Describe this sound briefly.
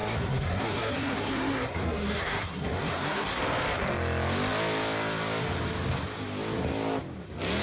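Supercharged Holden Commodore engine revving hard through a burnout, its pitch rising and falling again and again with short breaks between revs as the rear tyres spin.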